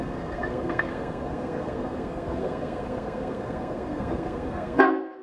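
Steady low rumble of a stationary Queensland Rail electric Tilt Train standing at a platform. About five seconds in, a sudden loud ringing tone sounds and fades within half a second as the rumble cuts off abruptly.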